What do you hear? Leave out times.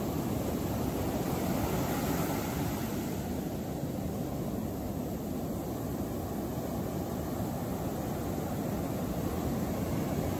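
Ocean surf breaking and washing up over the sand: a steady low rush.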